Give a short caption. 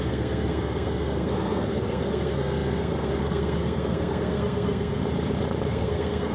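A B-17G's Wright R-1820 nine-cylinder radial engines running steadily at low power after engine start.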